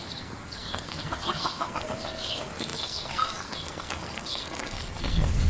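Small birds chirping over and over in the background, with chickens clucking now and then. A low rumbling noise comes up near the end.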